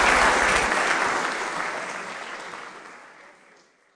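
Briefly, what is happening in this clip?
Audience applauding.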